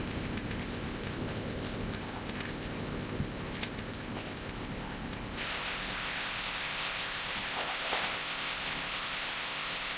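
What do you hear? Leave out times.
Steady rain falling, heard as an even hiss.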